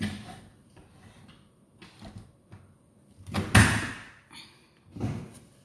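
Several separate knocks and thuds from someone working at a stainless steel kitchen sink, the loudest about four seconds in.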